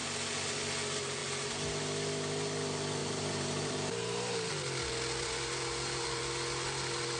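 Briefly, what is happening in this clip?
Toyan model V8 engine running in a four-wheel-drive RC car, working against the strain of driving all four wheels.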